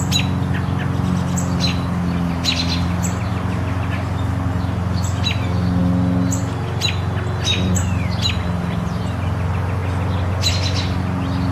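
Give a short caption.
Birds chirping in many short, high, quick calls throughout, over a steady low hum.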